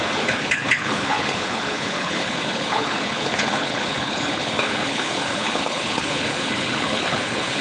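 Chopped meat sizzling steadily in hot oil on a large flat griddle (tawa), with a few light clicks, about half a second in and again about three and a half seconds in.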